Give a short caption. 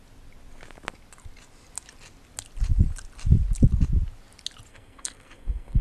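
A person chewing a big mouthful of footlong sub sandwich close to the microphone, with wet mouth clicks and smacks.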